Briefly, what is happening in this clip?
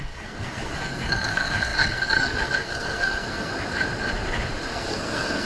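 A conventional saltwater reel is cranked steadily to bring in a hooked fish, under a constant wash of wind and surf.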